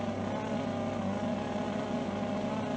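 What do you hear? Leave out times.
Two-stroke racing outboard engine on a hydroplane running loud at steady high revs while the boat is held at the shore, its propeller throwing spray.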